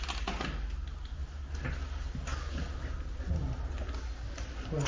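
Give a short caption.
Footsteps with scattered knocks and scuffs on bare, debris-strewn floorboards, over a low handling rumble.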